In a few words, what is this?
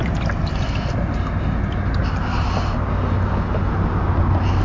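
engine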